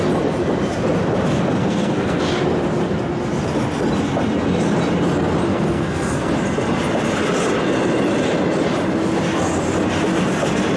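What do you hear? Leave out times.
Steel wheels of a double-stack intermodal freight train's container well cars rolling past at track speed. There is a steady, loud rumble with a continual clickety-clack over rail joints.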